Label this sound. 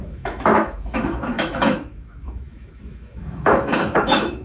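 dishes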